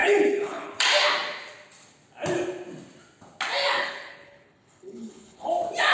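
Wooden aikido staffs (jo) striking together: about five sharp clacks roughly a second apart, each ringing off in the hall. A short shout comes near the end.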